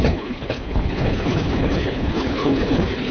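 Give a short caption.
Two Indian Railways express trains running past each other at close range on adjacent tracks, heard from an open coach doorway: a loud continuous rumble of steel wheels on rail with rapid clickety-clack clicks over the rail joints.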